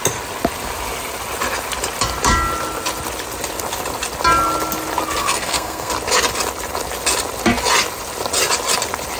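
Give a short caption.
A metal spoon stirs and scrapes through tomato paste, pepper and onion frying in a metal pot, over a steady sizzle. The spoon knocks against the pot from time to time, a few knocks leaving a short ring.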